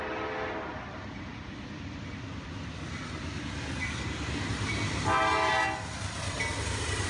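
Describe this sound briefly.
Norfolk Southern diesel freight locomotive sounding its horn for a grade crossing: a long blast, a short one.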